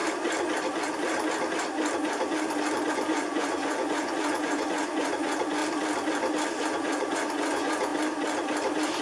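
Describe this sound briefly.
Janome domestic sewing machine stitching steadily at lowered speed, the needle ticking evenly over a constant motor hum, as it works a decorative stitch around a curve.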